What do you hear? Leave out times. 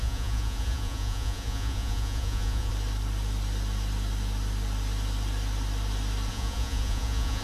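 Steady low electrical hum with a faint hiss above it, unchanging.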